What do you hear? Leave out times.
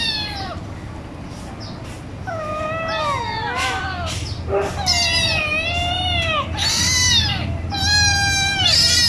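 Kittens meowing again and again.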